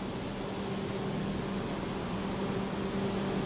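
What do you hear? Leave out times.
Shinkansen train standing at the platform, its onboard ventilation and auxiliary equipment running with a steady hum.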